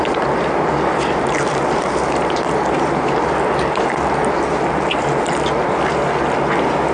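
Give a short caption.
Two people eating chicken biryani by hand: soft squishes of rice being mixed and scooped, and chewing, as small scattered clicks over a steady background hiss.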